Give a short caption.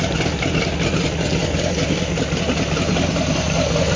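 MerCruiser 7.4 L 454 Magnum big-block V8 marine engine running steadily at idle on a test stand. Its cooling water gushes out of the exhaust outlets onto concrete.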